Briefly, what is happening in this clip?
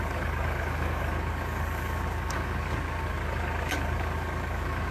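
Kioti tractor's diesel engine running at a steady speed while it drives the hydraulics of a trailer-mounted log loader crane lifting a log.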